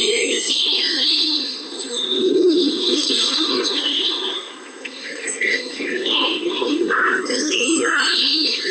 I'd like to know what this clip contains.
Soundscapes > Nature
An edited recording at RSPB Campfield Marsh using RX11.